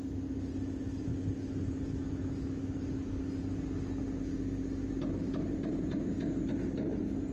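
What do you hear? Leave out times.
A steady motor hum holding one pitch, with a low rumble beneath it.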